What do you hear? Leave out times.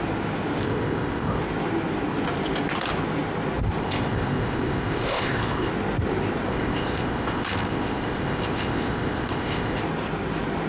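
Rigid 12-volt LED light strips being shifted and laid side by side on a wooden workbench: scattered light clicks and taps.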